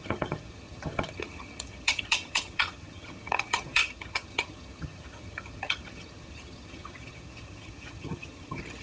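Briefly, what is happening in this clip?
Sharp clicks and light knocks of food containers being handled on a kitchen counter: a glass container with a plastic snap lid and small plastic tubs set down and closed, and a spoon scraping sauce into a tub.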